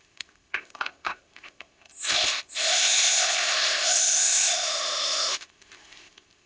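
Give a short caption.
Milwaukee cordless power tool on a long socket extension spinning out oil pan bolts.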